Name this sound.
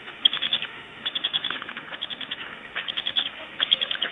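bird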